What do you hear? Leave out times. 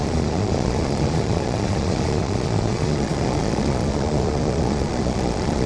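Cessna 172's piston engine and propeller droning steadily, heard inside the cockpit, over a constant rush of air.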